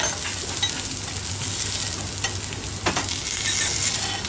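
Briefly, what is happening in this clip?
Pieces of beef steak sizzling on a hot steel teppanyaki griddle, with light clicks and scrapes of a steel knife, fork and spatulas against the plate.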